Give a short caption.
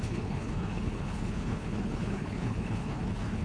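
Steady in-flight cabin noise of a Boeing 787-9: a constant low rumble of engines and airflow heard from inside the passenger cabin.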